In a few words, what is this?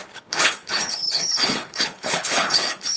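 power drill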